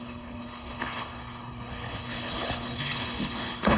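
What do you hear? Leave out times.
Steady electrical mains hum with several evenly spaced overtones.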